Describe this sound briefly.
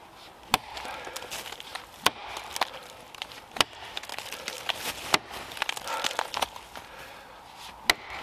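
A Rinaldi Calabria axe, its edge freshly filed to a flatter profile, chopping into a felled tree trunk.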